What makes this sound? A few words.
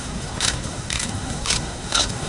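pepper mill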